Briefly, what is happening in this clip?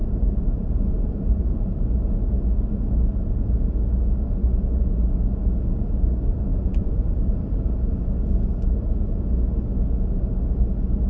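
A car driving, with a steady low engine and road rumble.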